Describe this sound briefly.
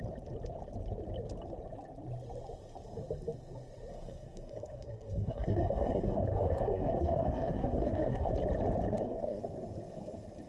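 Scuba diver breathing through a regulator underwater: each exhalation sends a bubbling rush of air out of the exhaust, with quieter inhalations between.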